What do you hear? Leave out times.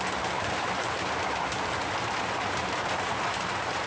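Rain falling on an asbestos-cement (fibre-cement) roof, heard from inside beneath it: a steady, dense patter of drops that keeps up without a break.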